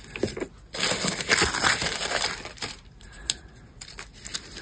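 Tissue paper crinkling and rustling as it is handled and folded flat. There is a lull, then a single sharp tick, before the rustling picks up again.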